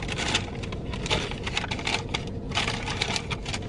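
Fast-food paper packaging being handled and unwrapped, with a quick, irregular run of crinkles and rustles.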